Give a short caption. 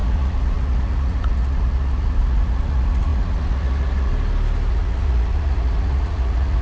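Diesel engine of a 2006 Freightliner M2 Business Class service truck idling steadily, heard from inside the cab.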